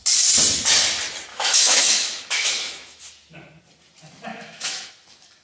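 Longswords clashing in a fast sparring exchange: four loud, sharp hits in quick succession, with echo in the gym. A short voice-like exclamation follows, then one more sharp hit near the end.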